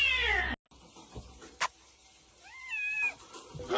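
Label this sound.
cat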